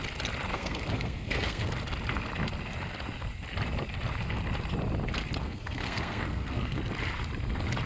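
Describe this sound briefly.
Wind buffeting the microphone of a mountain bike's camera, with the tyres rolling over loose stone singletrack and the bike rattling and knocking over the rough ground.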